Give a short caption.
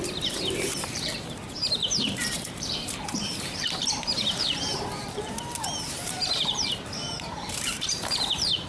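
Small birds chirping, many short high calls following one another in quick succession.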